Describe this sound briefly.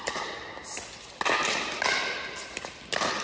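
Pickleball rally: sharp pops of paddles striking the plastic ball, with lighter taps of the ball bouncing on the court, each one echoing in a large indoor hall.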